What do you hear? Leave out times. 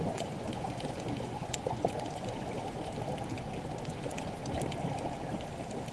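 Muffled underwater ambience just below the surface of a coral reef: a steady low rush of moving water.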